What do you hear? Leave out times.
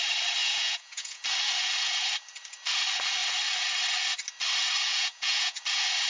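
Wire-feed (MIG) welder arc crackling as a cut-down steel wheel rim is welded back together. First come a few clicks and very short arc strikes.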